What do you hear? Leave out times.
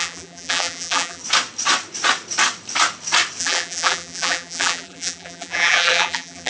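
Pepper mill being twisted to grind pepper.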